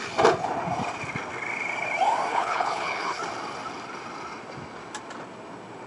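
Traxxas Slash electric RC truck's motor and drivetrain whining, the pitch rising and falling as it speeds up and slows, then fading as the truck moves away. A sharp knock comes about two-thirds of half a second in.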